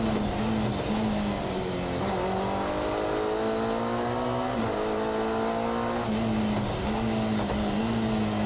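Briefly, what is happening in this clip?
Fiat 131 rally car's engine heard from inside the cabin, revving hard under load.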